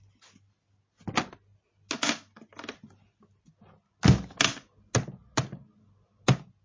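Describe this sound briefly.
Handling noises from a Henry vacuum cleaner that is switched off: scattered clicks, knocks and thunks of its plastic body, lid and hose.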